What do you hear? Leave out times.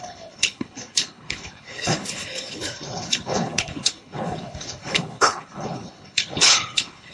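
Close-miked eating sounds.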